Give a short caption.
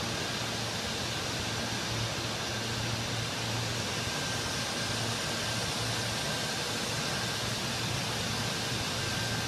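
Yarn-mill spinning, twisting and winding machinery running: a loud, unbroken hiss with a steady low hum and a faint high whine.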